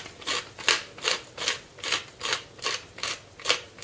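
Wooden pepper mill grinding black peppercorns, turned in a steady rhythm of short rasping grinds, about two and a half a second.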